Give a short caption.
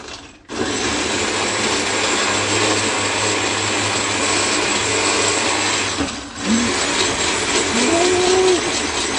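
Countertop blender running in stop-start runs, blending a beetroot, pineapple and banana smoothie. A few short pulses come first.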